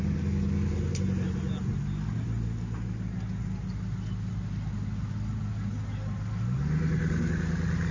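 Koenigsegg Agera RS's twin-turbo V8 running at low revs as the car moves slowly past. About six seconds in, the engine note steps up a little as it picks up revs and grows louder.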